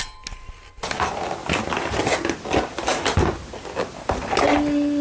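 Rustling and a run of light clicks and taps as a cardboard gift box holding two plastic detergent bottles is handled and set on a table.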